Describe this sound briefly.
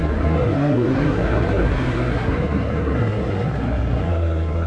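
A motor vehicle running under a steady loud rumble.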